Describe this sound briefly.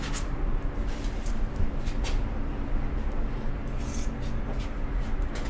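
Metal tool scraping red grease out of a plastic tub and smearing it into a CV joint: irregular short scrapes and wet clicks, over a steady low background hum.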